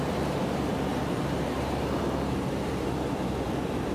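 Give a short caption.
Piper light aircraft's engine and propeller running steadily, heard inside the cabin over the rush of air.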